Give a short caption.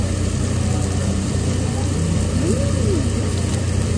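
Steady low hum of restaurant background noise.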